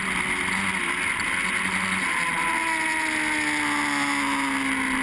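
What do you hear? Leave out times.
125cc grass-track racing motorcycle engine running hard at race speed, heard close up from an onboard camera.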